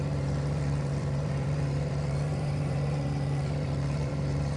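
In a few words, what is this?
tractor engine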